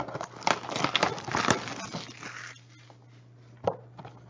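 Packaging crinkling and tearing as a Mosaic football card box is opened and its packs handled: dense rustles and crackles for about two and a half seconds, then a pause and a single click near the end.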